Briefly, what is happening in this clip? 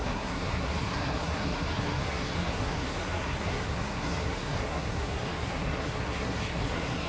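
Steady low rumble of distant city traffic and rail yard heard from high above.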